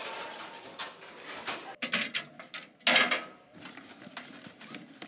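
A series of sharp knocks and bangs on metal school lockers, the loudest about two and a half seconds in, over a low murmur of voices.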